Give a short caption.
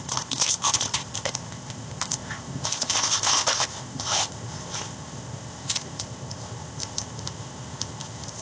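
Plastic Rubik's Cube being turned by bare feet.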